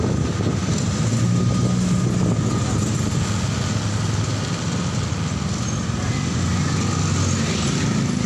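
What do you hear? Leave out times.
Road traffic in a slow, congested queue of cars and motorcycles, heard from among it: engines running with a steady low drone and the noise of passing vehicles.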